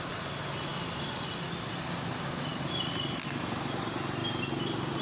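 A motor vehicle's engine running steadily, slowly growing a little louder. A single sharp click about three and a half seconds in.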